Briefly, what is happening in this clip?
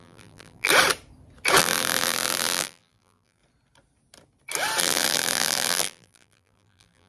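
Cordless impact wrench tightening engine-mount bolts.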